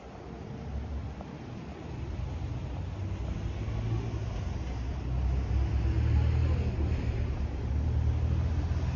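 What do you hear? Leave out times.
Busy city street traffic: car engines and tyres running past.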